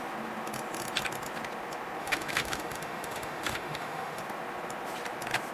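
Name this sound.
computer keyboard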